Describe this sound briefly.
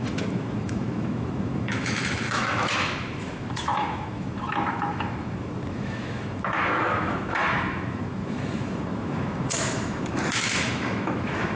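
Steel gearbox parts (straight-cut gears, synchro rings, a bearing) clinking and knocking against each other and a steel fixture table as they are handled.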